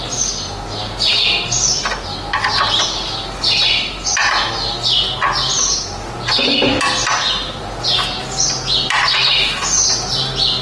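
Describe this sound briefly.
Birds chirping over and over throughout, with a few sharp clicks and knocks from hand work at a car's oil drain plug standing out as the loudest sounds.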